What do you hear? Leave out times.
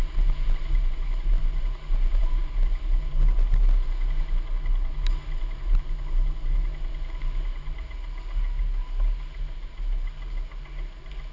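Uneven low rumble of a handlebar-mounted camera rolling over the floor, with its vibration coming through the mount.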